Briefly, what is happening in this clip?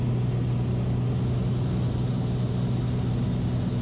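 Cabin noise inside a high-wing propeller light aircraft in flight: the engine and propeller drone steadily and loudly over rushing air, with a strong low hum.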